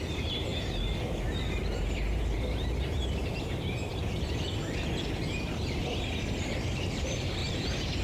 Lithuania, the hum of highway
On saturday I went to to natural geomorphologic reserve in hope to escape men made noise...failed. the hum of highway, even in quarantine times, is prevailing...